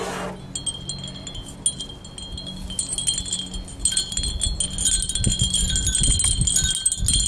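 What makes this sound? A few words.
wind chime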